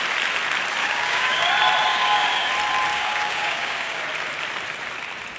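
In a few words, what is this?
audience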